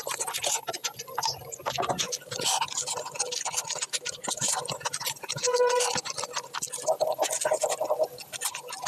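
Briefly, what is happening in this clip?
Close-miked mukbang eating sounds: a person chewing and smacking with their mouth, many sharp irregular clicks and scrapes.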